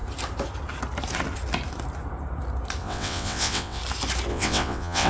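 Folded paper instruction leaflet being handled and unfolded: crisp paper rustles and crackles, busier in the second half, over a low steady hum.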